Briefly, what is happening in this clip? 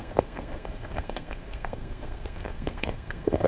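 Close-miked wet chewing and mouth clicks from eating soft cream cake, with small taps of a fork and spoon.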